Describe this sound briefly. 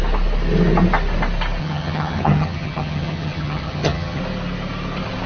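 Car engine idling steadily, heard from inside the cabin, with a few sharp knocks or clicks.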